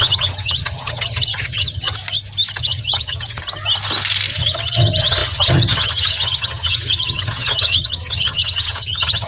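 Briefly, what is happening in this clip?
A group of baby chicks peeping continuously, many short high cheeps overlapping, over a steady low hum.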